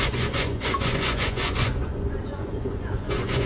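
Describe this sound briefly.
Long stainless-steel rasp grater scraping a pale peeled root into a bowl, in quick, repeated strokes that keep up steadily.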